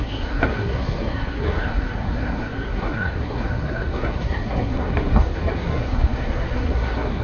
Taipei Main Station, Taipei city, Taiwan - SoundWalk